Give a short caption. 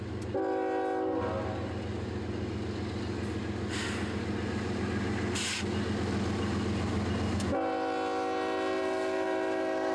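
Freight train led by a CSX GE ES44AH diesel locomotive sounding its multi-note air horn.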